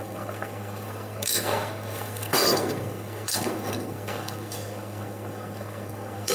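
Four short clinks of a metal spoon against a ceramic plate, spread out, the loudest about two and a half seconds in, over a faint steady low hum.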